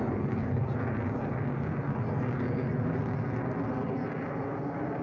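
Steady, loud rumble of a Eurofighter Typhoon (EF-2000) jet fighter's twin jet engines flying overhead.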